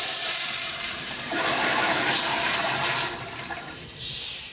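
Water rushing and splashing into a toilet. It starts suddenly as a loud hiss, runs on for about four seconds and fades away near the end.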